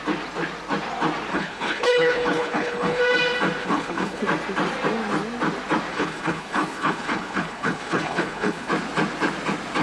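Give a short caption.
Steam locomotive working.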